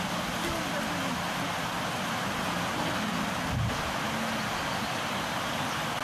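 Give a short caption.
Outdoor forest ambience: steady wind noise with a few soft bumps from handling the camera.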